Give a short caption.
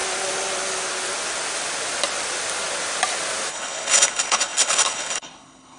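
Spoon clinking and scraping against a metal cooking pot and a plate as rice is served: scattered sharp clinks over a faint steady hiss.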